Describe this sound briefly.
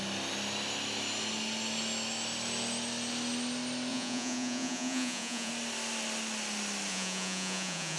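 Supercharged pulling-truck engines at full throttle under the load of a pulling sled.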